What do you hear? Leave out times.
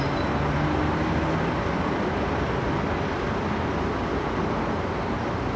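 Steady noise of distant road traffic.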